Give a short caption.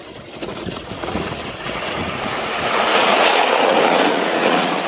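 Plastic sled sliding over packed snow.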